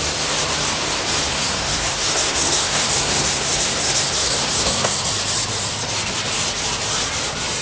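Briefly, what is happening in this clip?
Hand wet-sanding the cured epoxy finish of a surfboard with 400-grit wet/dry sandpaper.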